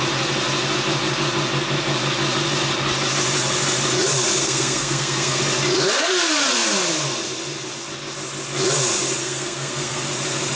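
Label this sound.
motorcycle engine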